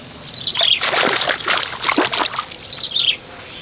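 A hooked fish thrashing and splashing at the water's surface for about three seconds, starting about half a second in. A bird repeats a short, falling call a few times.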